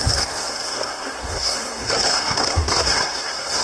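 Large hooked steelhead splashing and thrashing at the river's surface as it is landed, over the steady rush of the stream. Two sharper splashes come about two and three seconds in.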